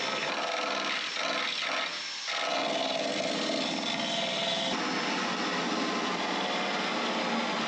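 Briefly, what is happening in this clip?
Portable handheld belt sander running and sanding the freshly cut edge of an aluminium rudder skin, cleaning up the edge.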